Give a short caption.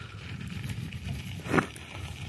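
Bicycle being ridden.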